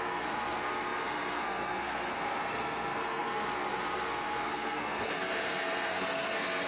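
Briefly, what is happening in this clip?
Large heavy-duty lathe running: a steady mechanical hum with a gear-drive whine.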